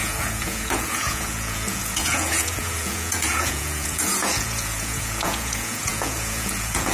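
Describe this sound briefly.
Shakarpara pieces of maida dough deep-frying in hot oil in a kadhai, the oil sizzling steadily.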